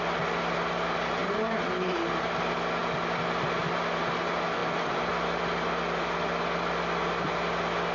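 Steady mechanical hum of a home-movie film projector running, holding a few fixed tones. A brief faint murmur of a voice comes about one and a half seconds in.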